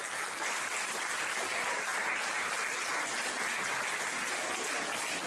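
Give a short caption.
Audience clapping steadily for a folk dance troupe taking its bow.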